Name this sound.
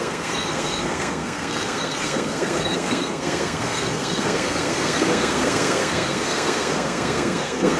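remote controller beep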